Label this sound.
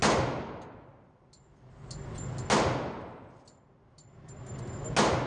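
gunshot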